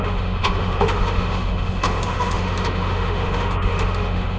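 Tow truck engine running steadily while its winch pulls a tipped mini excavator upright, with a few faint clicks over the hum.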